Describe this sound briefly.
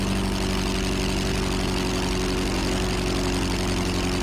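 Half-scale replica ENV Type F water-cooled V8 aero engine running steadily on a test stand, its propeller turning.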